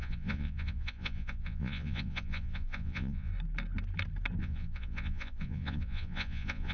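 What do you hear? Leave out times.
Steady low rumble with dense crackling clicks from a camera riding on a rowing double scull under way: wind and water noise with rattling of the boat and mount.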